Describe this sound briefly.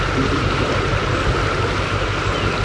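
Shallow rocky creek running, a steady rush of water over stones.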